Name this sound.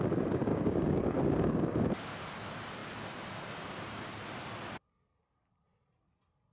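wind, stream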